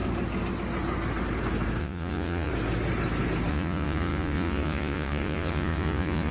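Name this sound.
diesel engine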